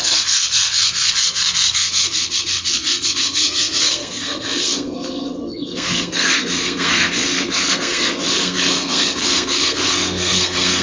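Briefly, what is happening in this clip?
Hand sanding a long wooden board: sandpaper rubbed back and forth over the wood in quick, even strokes.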